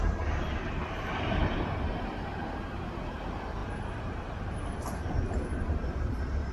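Street ambience dominated by the steady rumble of passing road traffic, with a short click about five seconds in.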